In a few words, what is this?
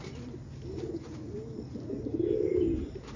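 pigeon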